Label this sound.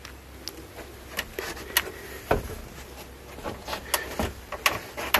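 clicks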